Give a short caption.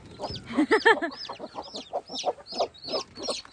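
Domestic chicks peeping rapidly and continuously, many short high cheeps overlapping, as they are lifted by hand out of their nesting basket.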